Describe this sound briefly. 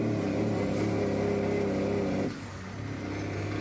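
A truck's engine heard from inside the cab, pulling hard, repeatedly falling off briefly and picking up again, with a faint rising whine high above it.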